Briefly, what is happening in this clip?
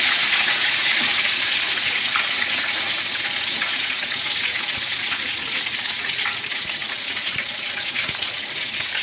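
Chicken drumsticks deep-frying in hot oil in an aluminium wok: a steady crackling sizzle.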